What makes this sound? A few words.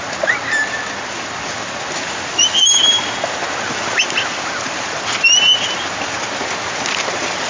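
bird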